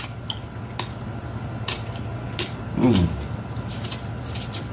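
Wet mouth clicks and lip smacks of someone eating crab claw meat, a few sharp clicks spread out, with a short "mm" about three seconds in.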